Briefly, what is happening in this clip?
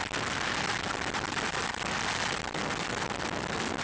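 Steady rushing noise of a moving vehicle, with wind on the microphone.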